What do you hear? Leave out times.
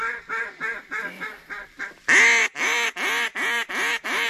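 Mallard duck call blown by a hunter.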